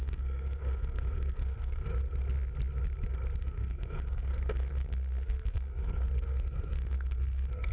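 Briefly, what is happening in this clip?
Wind rushing over the microphone of a camera on a moving road bike, a loud, steady low rumble, mixed with the hum of the tyres on asphalt.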